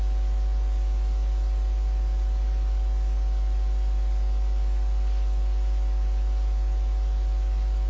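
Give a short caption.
Steady electrical hum: a strong low drone with several fainter steady higher tones above it, unchanging throughout, over faint hiss.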